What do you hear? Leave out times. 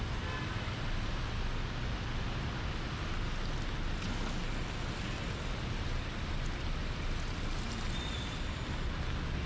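Steady city street traffic: a continuous low rumble of passing vehicles.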